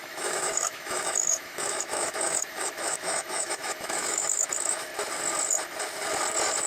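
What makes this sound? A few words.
file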